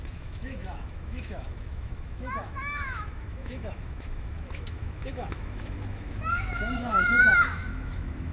JinZhou Park, Taipei City - in the Park
Sitting in the park, Environmental sounds, Parents and kids, Binaural recordings, Zoom H4n+ Soundman OKM II
Taipei City, Taiwan, 8 February 2014